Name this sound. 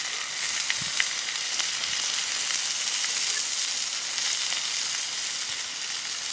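frying fish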